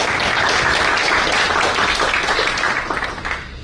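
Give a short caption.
Audience applauding in a lecture hall.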